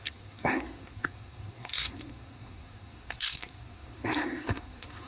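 Small hand ratchet clicking in several short bursts, with light metal handling knocks, as the float bowl bolt of a mower carburettor is tightened by hand.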